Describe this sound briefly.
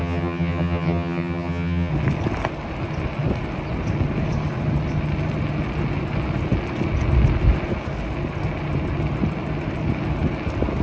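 Riding an e-bike along an asphalt street: steady wind on the microphone and tyre noise, with a constant low hum from the bike. A few sharp knocks come through as the bike rides over bumps.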